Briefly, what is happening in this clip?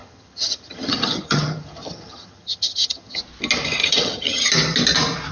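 A marker pen drawn along a steel sheet against a sliding square, with gloved hands shifting the sheet and square on a plywood bench.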